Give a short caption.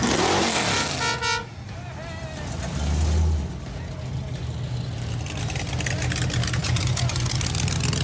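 Engines of classic cars, hot rods and custom trucks cruising slowly past one after another, the rumble swelling and fading as each goes by.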